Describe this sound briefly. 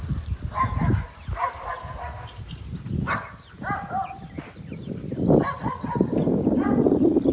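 Several dogs barking and yelping as they run and play.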